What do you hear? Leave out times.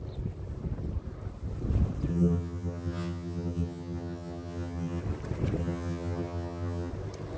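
Wind buffeting the microphone.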